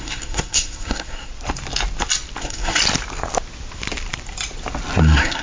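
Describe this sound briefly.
Close-up mouth sounds of eating rice vermicelli noodles in chicken curry.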